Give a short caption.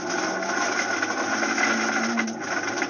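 Suzuki Swift Sport ZC33S's 1.4-litre turbocharged four-cylinder heard from inside the cabin at full effort, revs rising and falling with gear changes and throttle, over constant tyre and gravel noise from the loose dirt surface.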